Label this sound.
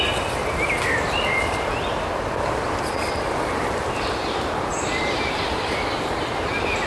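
bird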